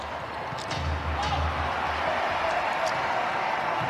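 Live basketball game sound on an arena court: a basketball being dribbled on the hardwood, a few faint knocks, over a steady murmur of arena background noise.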